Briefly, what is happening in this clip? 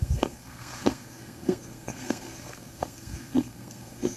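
A person biting and chewing sticks of Cra-Z-Art chalk.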